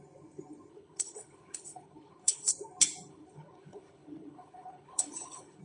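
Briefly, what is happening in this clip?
Cooking utensil clicking and tapping against a nonstick pan at irregular intervals while spaghetti noodles are tossed, over a faint steady low hum.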